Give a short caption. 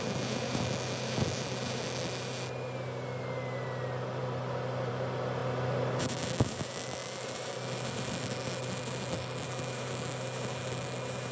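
Electric welding arc on steel giving a steady crackling hiss, with a steady hum and a high whine from the welding machine underneath.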